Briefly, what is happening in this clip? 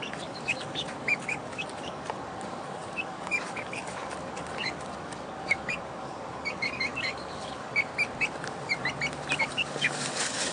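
Hens dust-bathing in sand: scattered soft clucks among small scratching and pecking ticks.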